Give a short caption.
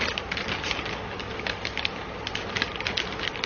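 Plastic zip-top bag crinkling as fingers press its zipper seal shut, a steady run of small irregular crackles and clicks.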